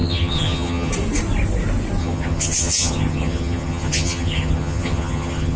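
Birds chirping in the background: a few short, high chirps, the loudest a quick cluster of three about two and a half seconds in, over a steady low outdoor hiss.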